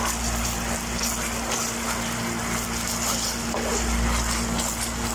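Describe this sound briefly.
Thick sauce bubbling and sizzling in a non-stick frying pan while a wooden spatula stirs it, with a few isolated sharp ticks.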